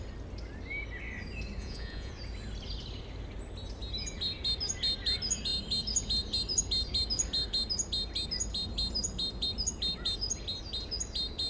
Chindrieux, France - mésanges, rouge-gorge
Les chants du printemps dans les bois de Chindrieux, mésanges et rouge-gorge, circulation de la RD991 dans le fond.